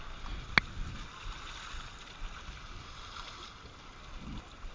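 Water sloshing and splashing in a shallow river, with wind buffeting the microphone. A single short, sharp click rings out just under a second in.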